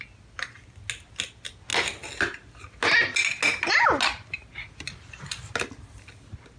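Plastic toy knife and play food clicking and clacking against a plastic toy cutting board in a string of sharp taps, busiest around the middle.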